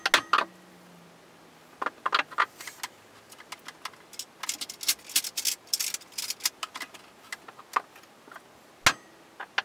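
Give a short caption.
Claw hammer tapping a steel pin into the bandsaw's upper wheel shaft hinge bracket.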